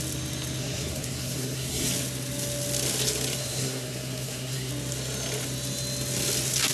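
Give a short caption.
Sany SY50U mini excavator running steadily with its Mongo flail mulcher head spinning, and several short bursts of crackling and crunching as the flails chew into brush and wood.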